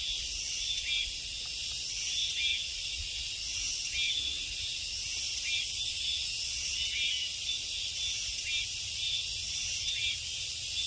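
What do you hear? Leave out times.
Dense chorus of summer insects: a steady, high-pitched shrilling that pulses faintly.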